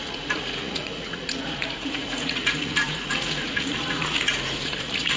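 A spoon stirring and scraping thick, wet spice paste around a stainless steel plate, made of curd, lemon juice and ground masala. It is faint and continuous, with scattered light clicks of the spoon against the plate.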